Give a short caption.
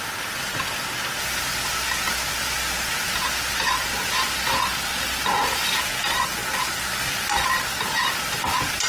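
Diced chicken and onion sizzling as they fry in a nonstick frying pan, stirred with a utensil that taps and scrapes against the pan in quick repeated strokes.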